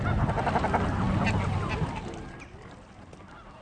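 A flock of waterfowl calling on a pond, with honking and quacking, louder in the first two seconds and fading away toward the end.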